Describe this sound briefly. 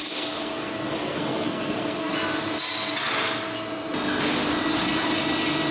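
Maru Kikai 500-ton, 6 m press brake running in a sheet-metal shop.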